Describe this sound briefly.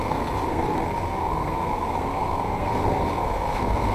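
Steady, loud driving noise from inside a moving car, picked up by a dashcam's microphone.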